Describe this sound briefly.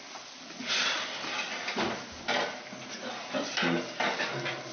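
An oven door being opened and a hot metal baking pan drawn out over the oven rack.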